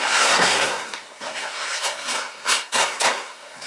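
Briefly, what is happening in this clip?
Gear being taken off and hung up in a small plank-walled hut: a backpack and equipment knocking against the board wall and hooks several times, with rustling of stiff clothing and footsteps on the wooden floor.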